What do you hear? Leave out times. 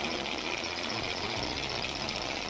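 Tissue paper glue lamination machine running: steady mechanical noise from its rollers and paper web.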